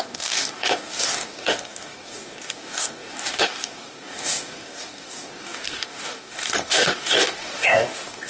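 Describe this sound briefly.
Hands pressing and rubbing over a cotton shirt on the upper back and neck: irregular rustling and crackling with scattered short, sharp clicks.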